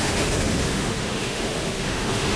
Unnamed Road, Gdańsk, Polska - Mewia Łacha
This sounds were recirding during the soundwalks organised during the project: Ucho w wodzie.( Ear in the water.) This is a place of nature reserve, where normally walks are forbidden, but walked there with guardes who watched out the birds nests.
Gdańsk, Poland, 18 June, ~13:00